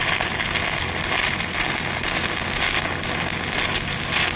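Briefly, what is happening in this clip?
Stick welding arc burning on an aluminum electrode: a steady, irregular crackle and sputter for the whole weld, with the welder on a pulsed stick program at 2.2 hertz.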